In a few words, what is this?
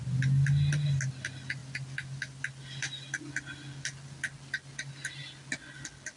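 clock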